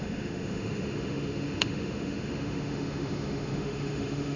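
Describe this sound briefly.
Small handheld battery fan running with a steady buzz.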